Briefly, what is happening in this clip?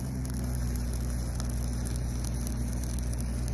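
Shielded metal arc welding with a 7018 low-hydrogen rod.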